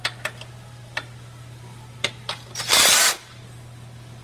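Metal clicks and clinks of a hand wrench working the leaf-spring mounting bolts on a golf cart's front suspension, a handful of sharp ticks spread through, with one louder burst of noise lasting about half a second around three seconds in.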